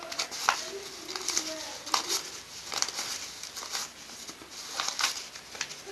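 Paper banknotes rustling and crinkling as a bundle is sorted and counted by hand, with irregular crisp snaps as single notes are flicked apart.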